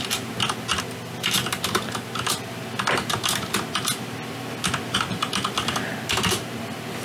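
Typing on a computer keyboard: an irregular run of keystroke clicks as a short name is typed.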